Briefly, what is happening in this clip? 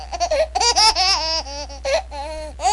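High-pitched, hearty laughter: a long unbroken run of quick laughs, rising and falling in pitch.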